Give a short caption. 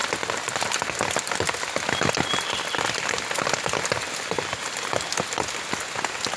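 Rain falling on broad leaves and wet ground close by: a dense, uneven run of sharp drop taps over a steady hiss.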